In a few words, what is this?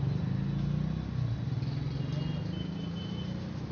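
engine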